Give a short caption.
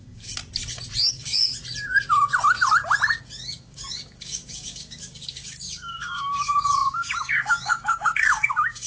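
White-rumped shama singing.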